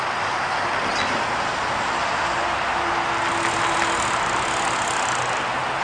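Road traffic passing close by: cars and pickup trucks driving across the railroad crossing, with steady tyre and engine noise that swells briefly as a truck goes past in the middle.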